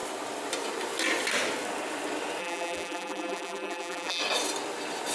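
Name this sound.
water filling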